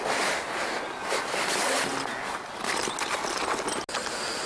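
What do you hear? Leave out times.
Heavy canvas swag tent being handled as a person climbs in through its zipped top opening: canvas rustling, zips being worked and footsteps on grass, in several separate bouts.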